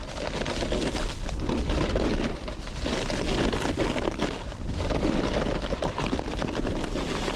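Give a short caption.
Snowboard sliding downhill over snow.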